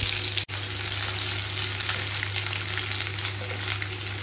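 Onions and shredded cabbage frying with pieces of fried pork in hot oil in a pan: a steady sizzle that swells as the vegetables go in. It cuts out for an instant less than a second in.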